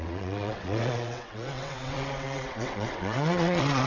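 Hard enduro motorcycle engine revving hard under load as it climbs a steep slope. The throttle eases off briefly twice, then is held high and louder from about three seconds in.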